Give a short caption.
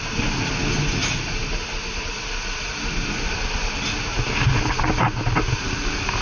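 Steam hissing steadily in a steam locomotive's cab, from the boiler and its backhead fittings.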